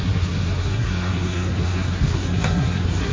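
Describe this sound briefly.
Steady low hum of running machinery, unchanging throughout, with a few faint small ticks.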